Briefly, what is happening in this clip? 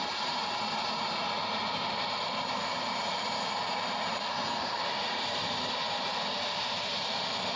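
Dassault Falcon 7X's three Pratt & Whitney PW307A turbofan engines running at taxi power as the jet rolls past: a steady whine over a rushing hiss.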